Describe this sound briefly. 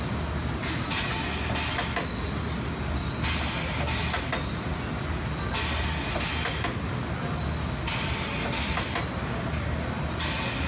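Steen ST 828 poultry machine running on chicken drumsticks: a steady motor hum.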